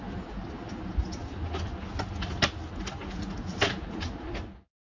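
Thin laser-cut plywood pieces clicking and clattering as they are lifted out of the cut sheet and stacked together, a handful of sharp irregular ticks over a steady low hum. Everything cuts off suddenly shortly before the end.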